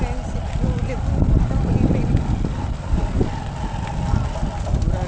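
Wind buffeting the microphone: a gusty low rumble.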